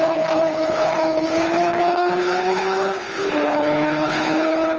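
Hill-climb race car engine at full throttle, its pitch climbing, then dropping sharply with an upshift about three seconds in before it pulls up again.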